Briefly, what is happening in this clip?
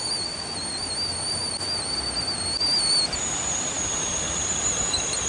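Wood-fired stainless-steel chimney kettle whistling at the boil as steam forces out through its spout.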